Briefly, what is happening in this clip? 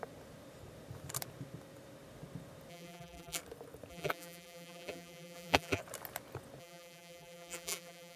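Scattered small clicks, taps and scrapes as hands and tools handle a tiny camera circuit board in a spring-clamped metal PCB holder.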